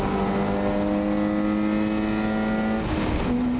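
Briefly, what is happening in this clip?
BMW 525i E34's 2.5-litre 24-valve inline-six under hard acceleration on track, its pitch climbing through each gear and dropping back at several upshifts. Heard from inside the cabin over wind and tyre noise.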